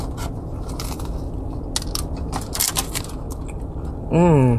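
A person biting into and chewing a toasted, buttered lobster roll bun, with a few short crunchy crackles, the strongest about three seconds in, then an appreciative hummed "mmm" near the end.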